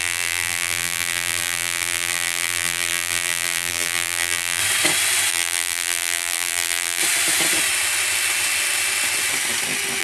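Small model steam engine running and spinning a miniature flyball governor: a steady hiss with a faint high whir.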